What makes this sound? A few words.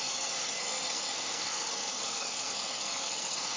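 table saw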